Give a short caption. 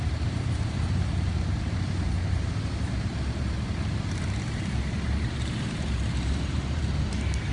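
Engines running on a sand dune: a steady low engine drone.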